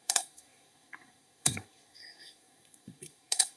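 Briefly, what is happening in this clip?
Computer mouse clicking.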